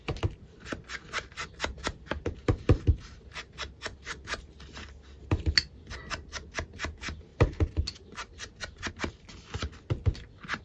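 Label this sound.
ink dabbing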